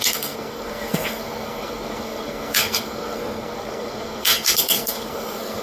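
Hand wire stripper snapping shut on electrical wire: sharp clicks at the start, two more near the middle, and a quick run of about five near the end.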